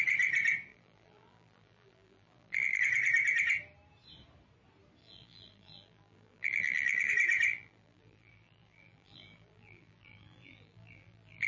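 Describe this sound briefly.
Female yellow-vented bulbul (trucukan) calls.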